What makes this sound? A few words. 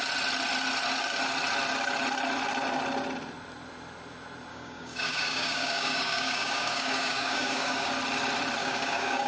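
wood lathe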